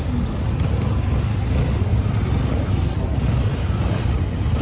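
Off-road motorcycle engines running at low speed, with a steady low rumble of wind on the microphone.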